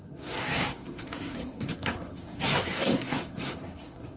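Loose crushed-stone and volcanic-rock potting substrate crunching and grating as hands press and settle it around an orchid in its pot, in two short bursts.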